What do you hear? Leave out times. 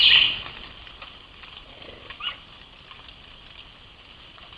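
A steady high buzz of night insects.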